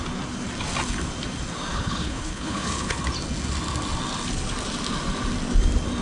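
Metal barbecue tongs clicking against the grill grate and meat as the goat pieces are turned, over a faint sizzle from the grill. Wind buffets the microphone about five and a half seconds in.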